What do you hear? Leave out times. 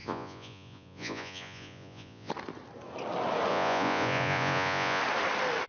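Tennis rallies.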